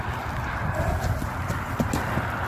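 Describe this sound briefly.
Horse's hooves striking the arena footing as it moves off: a few scattered soft strikes.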